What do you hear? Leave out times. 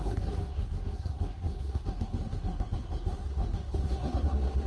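Ford Cortina Mk1's four-cylinder engine running at low revs as the car reverses out and manoeuvres back and forth on light throttle. The note swells and eases a few times.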